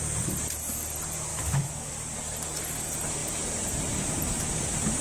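Fishing boat's engine idling, a steady low hum, with a brief low thump about one and a half seconds in.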